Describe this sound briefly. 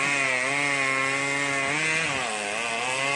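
Chainsaw engine revving up and down again and again.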